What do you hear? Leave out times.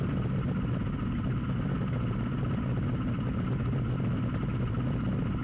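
A car engine idling steadily, heard from the parked vehicle the camera is mounted in.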